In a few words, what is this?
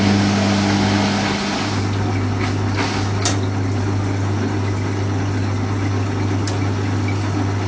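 washing machine pump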